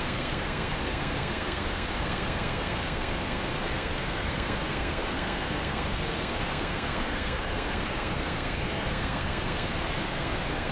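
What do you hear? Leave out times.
Steady, even hiss of a pink-noise-like relaxation sound track.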